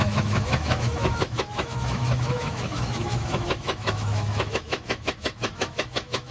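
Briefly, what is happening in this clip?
Mechanical power hammer forging a red-hot carbon-steel knife blank.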